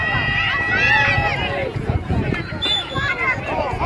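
Several distant voices shouting and calling across an outdoor soccer field, overlapping one another, with one long drawn-out call held for about the first second and a half.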